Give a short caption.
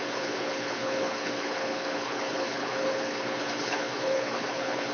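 Steady mechanical hum of refrigerated glass-door drink coolers, their fans and compressor running with a constant tone. There are a couple of faint ticks.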